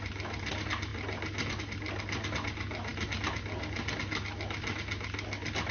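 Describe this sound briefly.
Spinning wheel running steadily while plying yarn: an even mechanical whirr with fine, rapid ticking and a steady low hum.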